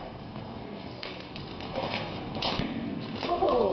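A horse walking on arena footing, its hooves giving irregular knocks and thuds that begin about a second in. A short voice rises and falls near the end.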